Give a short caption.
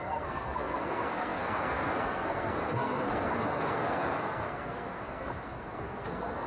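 Small Baltic Sea waves breaking and washing up a sandy beach.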